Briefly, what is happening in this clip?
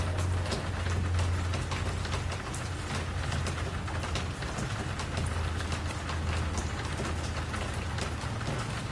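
Steady rain, many drops ticking close by over an even patter.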